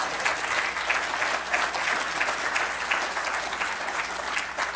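Congregation applauding, a dense patter of many hands clapping at a steady level.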